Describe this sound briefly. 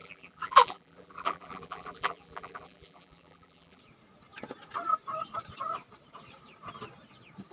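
Chickens clucking now and then, with scattered sharp clicks.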